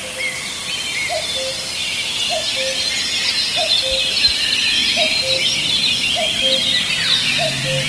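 Several songbirds singing and calling at once, with a low, even call repeated about once a second beneath them.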